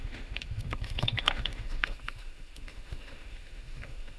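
Water splashing and sloshing around people swimming in a pool, with irregular splashes busiest about a second in, over a low rumble.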